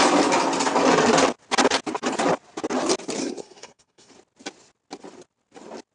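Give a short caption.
Plastic snow shovel scraping snow off a concrete driveway.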